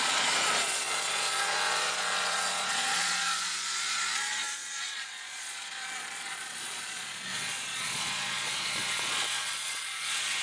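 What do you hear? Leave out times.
Small two-stroke engine of a modified 60cc Arctic Cat Kitty Cat mini snowmobile running hard, its pitch rising and falling several times as it accelerates, eases off and passes back and forth. Its clutch is going out, so it is slow to take off.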